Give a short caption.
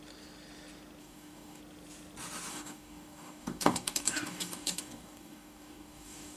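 Green plastic screw cap being twisted off a small square glass bottle of model cement.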